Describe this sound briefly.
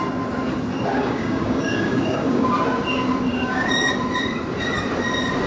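Freight train wagons carrying containers and tank containers rolling past close by: a steady rumble of wheels on rail.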